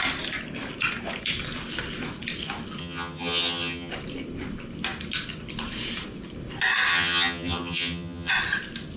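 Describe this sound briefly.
Metal spoon clinking and scraping against a stainless steel plate, with chewing between.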